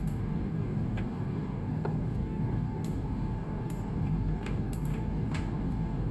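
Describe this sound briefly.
Scattered clicks of a computer keyboard and mouse, a few at a time at irregular intervals, over a faint steady low hum.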